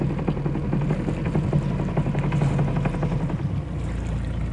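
A sailboat's inboard engine running steadily with a low, even pulsing, easing slightly a little past three seconds in.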